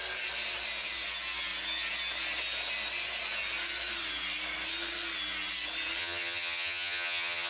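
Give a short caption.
Cordless angle grinder with an abrasive disc grinding down a horse's hoof. The motor runs steadily under a rasping grind, its pitch wavering up and down as the disc bears on the hoof.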